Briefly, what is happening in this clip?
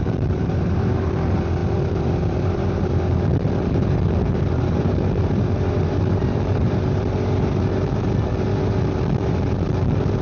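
Chinese replica Honda Monkey's small single-cylinder four-stroke engine running under way at a fairly steady cruising speed.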